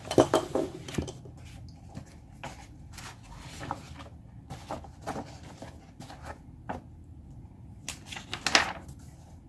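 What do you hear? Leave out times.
Paper handling: pages of a workbook being turned and pressed flat, with short rustles of paper and scattered small taps and clicks on the desk.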